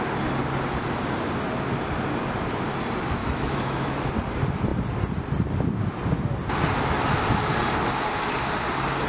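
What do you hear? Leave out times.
Metro-North M8 electric multiple-unit trains running, a loud steady rumble of wheels and traction equipment.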